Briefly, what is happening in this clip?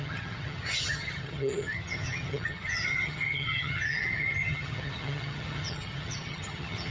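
Birds chirping: many short, high chirps throughout.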